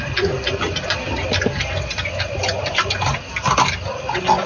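Porcupines gnawing and chewing food, a run of irregular crisp clicks and crunches.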